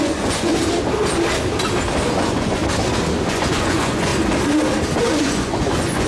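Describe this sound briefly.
Freight cars (covered hoppers and tank cars) rolling past close by. A steady rumble of steel wheels on rail, with repeated clicks as the wheels pass over rail joints.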